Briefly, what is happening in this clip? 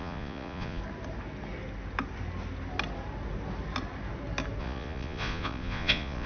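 Metal ladle clinking against the rim and sides of a stainless steel soup pot while skimming foam from the broth. About nine sharp clinks come at uneven intervals.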